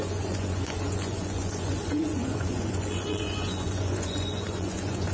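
Poha and spinach cutlets deep-frying in hot oil, a steady sizzle. A few light clicks of a slotted spatula against the pan come as the cutlets are turned.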